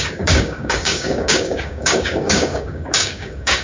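Cardboard microphone box being handled, with about a dozen light, irregular clicks and taps as fingers and fingernails grip and tap the box.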